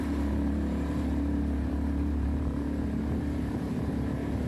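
Outboard motor of a small open boat running steadily under way, an even drone that holds one pitch throughout.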